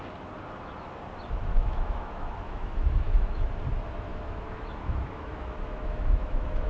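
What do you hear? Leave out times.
Wind gusting and rumbling on the microphone, rising and falling in waves.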